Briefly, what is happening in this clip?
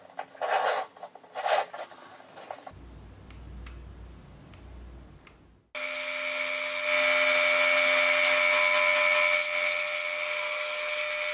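Light clicks and taps of small wooden parts being handled.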